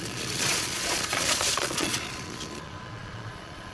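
Plastic air-pillow packing and cardboard box rustling as a CB radio is handled inside the box, with a sharp click about two seconds in; the rustling stops near the end, leaving a steady low background rumble.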